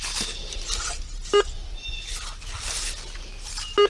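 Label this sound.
metal detector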